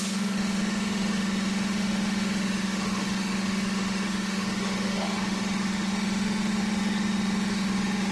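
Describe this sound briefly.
A fire engine's engine running with a steady, even drone, with two brief clicks.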